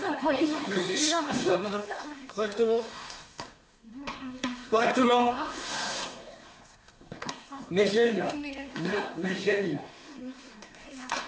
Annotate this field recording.
Some children and teacher learning arab language in the Ampère school.